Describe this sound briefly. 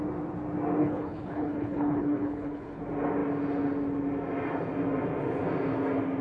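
Airplane passing overhead.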